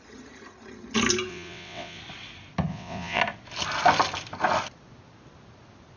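Water poured from a plastic jug into a stainless steel stand-mixer bowl, splashing in two short bursts with a single knock between them.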